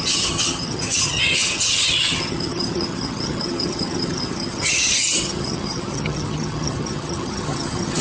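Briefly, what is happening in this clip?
Short, harsh squawking calls from an animal, coming in quick clusters.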